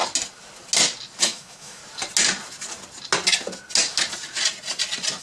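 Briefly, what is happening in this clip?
Crinkling and crackling of a thin clear plastic sheet as it is handled and pressed flat by hand in a shallow wooden drawer, with light rubs and taps.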